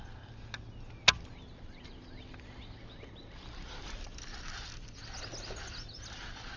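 A single sharp click from handling the fishing rod and baitcasting reel, then a hiss that rises from about three and a half seconds in as the rod is cast and the spool pays out line.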